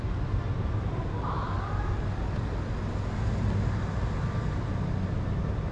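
Road traffic noise: a steady low rumble of passing cars, with a brief higher-pitched sound about one and a half seconds in.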